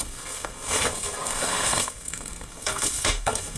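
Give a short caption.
Cardboard box and plastic wrapping rustling and scraping as a wireless keyboard and mouse set is slid out of its box.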